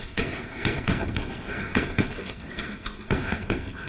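Chalk writing on a blackboard: a string of sharp chalk taps and short scrapes as the words "Hard Parts" and an arrow are written.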